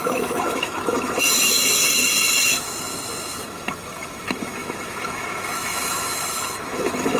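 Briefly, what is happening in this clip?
Scuba diver breathing through a regulator underwater: a soft hiss between breaths.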